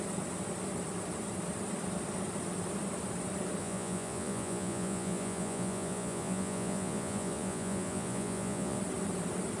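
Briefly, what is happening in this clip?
2007 Cummins ISX inline-six diesel engine running in the truck.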